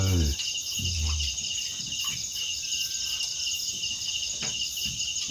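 A night insect chorus of crickets chirping without a break, several high pulsing voices layered together.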